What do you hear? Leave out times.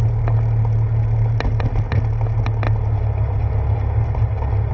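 A bicycle rolling over a wooden boardwalk: a steady low rumble from the tyres and frame, picked up through a handlebar-mounted action camera, with scattered small clicks and rattles.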